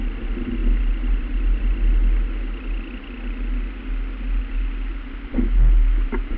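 Steady low engine and road rumble of a car driving along a country lane, heard from inside the cabin. Two brief sharp sounds come about a second apart near the end.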